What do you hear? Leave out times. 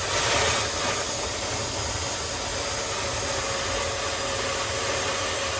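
Backed-up sink water dripping from the disconnected drain pipe into a glass bowl.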